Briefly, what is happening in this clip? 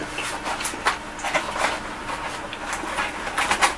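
Fast-food packaging being handled: a Big Mac's cardboard box and paper rustling and crinkling in short irregular bursts, with light clicks.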